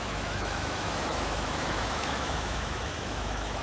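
Steady rushing roar of the Red Arrows' Hawk jets, flying in formation as they climb.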